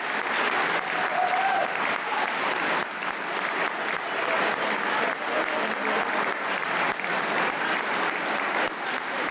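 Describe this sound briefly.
Audience applauding.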